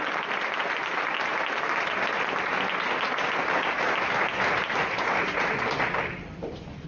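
Audience applauding, the clapping fading out about six seconds in.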